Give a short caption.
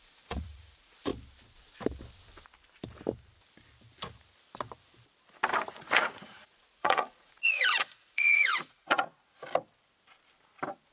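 Pallet boards being handled and laid down: a long series of separate wooden knocks and clatters, wood on wood.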